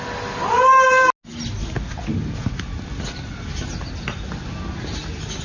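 A cat meowing once, a rising call about half a second in. The sound then cuts off abruptly and gives way to faint background noise.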